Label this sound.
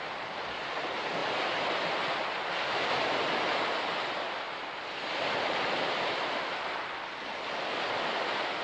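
waves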